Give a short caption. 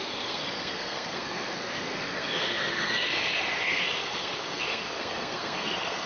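Woodland ambience.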